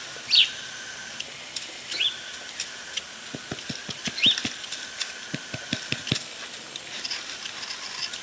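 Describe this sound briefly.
Dry leaves crackling and rustling as a puppy lying in a leaf pile is rubbed and rolls about.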